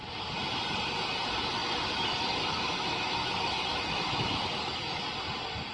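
A steady hiss of compressed air venting from a train, starting abruptly and cutting off about six seconds later.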